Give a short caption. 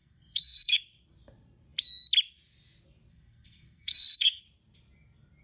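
Caged prenjak singing.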